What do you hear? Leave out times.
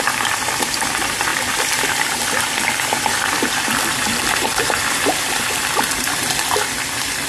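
Chopped aromatics sizzling in hot oil in a small pot.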